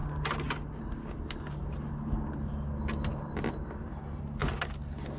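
C5 Corvette plastic door sill trim being pried up with a plastic trim tool: light clicks and scrapes, then one sharp snap about four and a half seconds in as the last retaining clip pops loose. A low steady hum runs underneath.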